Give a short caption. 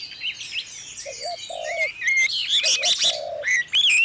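Birdsong.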